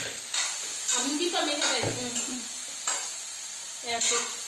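Kitchen knife cutting and scraping through papaya peel in a series of short strokes.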